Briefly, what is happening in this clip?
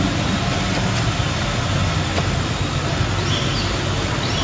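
About eight short, high-pitched animal calls, several a quick falling sweep that ends on a briefly held note, scattered over a steady low rumble.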